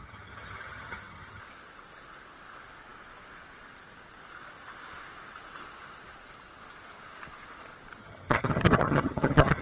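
Seawater washing and rushing through a rocky tidal channel, a steady hiss. About eight and a half seconds in, and again near the end, it gives way to loud, close, irregular splashing and churning of water.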